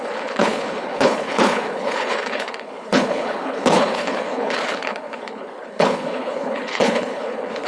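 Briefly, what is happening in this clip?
Fireworks display.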